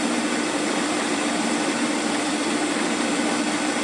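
Electric stand mixer running at a steady speed, its motor giving a constant whirring hum as the beaters whip cream-cheese frosting in a plastic bowl.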